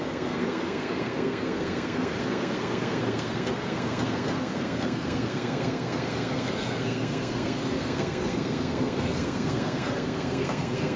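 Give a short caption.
Long freight train of covered wagons rolling past at steady speed, a continuous rumble of wheels on rail.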